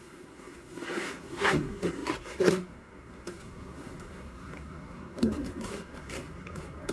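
Steel trowel scraping and scooping cement adhesive mortar out of a tub and spreading it along a board's edge: several scrapes, the sharpest about two and a half seconds in.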